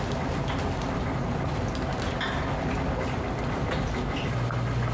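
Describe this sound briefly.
Two sharp metal knocks of utensils on a flat-top griddle.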